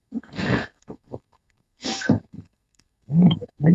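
A girl breathing in and out audibly: two long breathy exhales, then short voiced sighs near the end.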